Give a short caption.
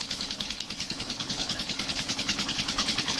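Petter stationary diesel engine running steadily on pure jatropha oil, its firing strokes making a fast, even clattering beat.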